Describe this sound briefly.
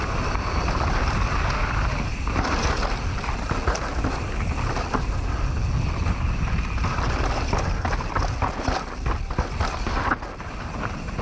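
Mountain bike descending fast on a dusty, stony trail: tyres crunching over dirt and loose rock, the bike rattling with constant small knocks, and wind rushing over the camera microphone.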